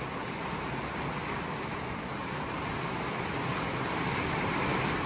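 Heavy rain with large drops pouring down, a steady loud hiss that swells a little about four seconds in.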